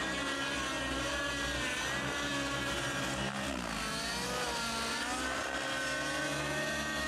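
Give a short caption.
Two radio-controlled model aircraft flying 3D aerobatics together, their motors giving overlapping whines whose pitch keeps rising and falling as they throttle and swoop through manoeuvres.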